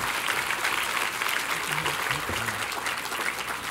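Audience applauding, fairly faint, dying down a little near the end.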